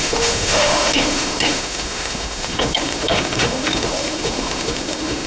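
Ribeye steak sizzling as it sears on the hot grate of a Weber charcoal kettle grill, a steady hiss, with several sharp clicks of metal tongs.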